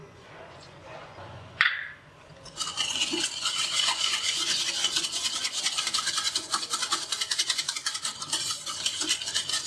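Wire whisk beating cake batter in a bowl: quick, steady scraping strokes that start about three seconds in, after a single sharp knock just before two seconds.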